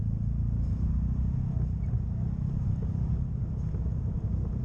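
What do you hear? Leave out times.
CFMOTO UFORCE side-by-side running steadily along a rocky dirt trail, its engine and drivetrain giving an even low drone. A few short sharp knocks come through from the rough ground.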